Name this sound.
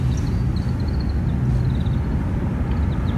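ambient noise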